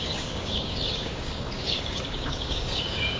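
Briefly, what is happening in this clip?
Songbirds chirping and singing without a break, a dense chorus of short high calls and brief whistled notes, over a steady low background noise.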